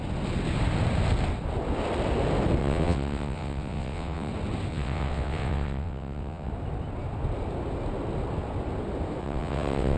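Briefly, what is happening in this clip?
Wind rushing over an action camera's microphone in paraglider flight.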